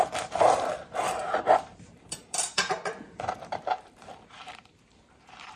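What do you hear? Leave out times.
A large knife sawing through a crisp, parmesan-crusted, butter-fried grilled cheese sandwich on a cutting board.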